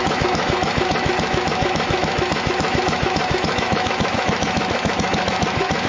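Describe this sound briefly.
Lister D single-cylinder stationary engine running steadily, its firing strokes making a rapid, even beat that does not change; it is running smooth.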